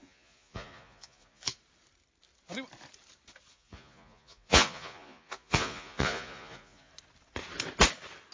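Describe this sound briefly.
Shotgun shots.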